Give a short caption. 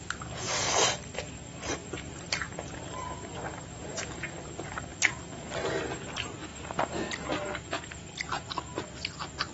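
Close-miked, wet mouth sounds of someone eating Maggi instant noodles: scattered chewing clicks.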